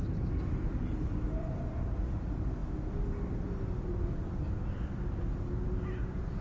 Plänterwalk, river bank, opposite of cement factory and heating plant Klingenberg. place revisited, cold winter afternoon, sounds from the power station.
(Sony PCM D50, DPA4060)
26 January 2014, 15:20